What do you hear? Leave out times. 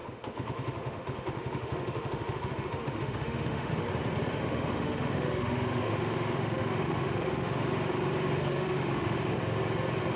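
Honda CD70 motorcycle's single-cylinder four-stroke engine idling while the carburetor's idle screw is turned to bring down a fast idle.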